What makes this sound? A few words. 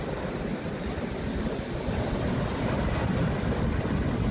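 ocean waves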